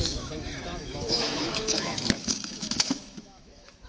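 Several sharp cracks of combat weapons striking shields and armour during a sparring bout, the loudest about three seconds in.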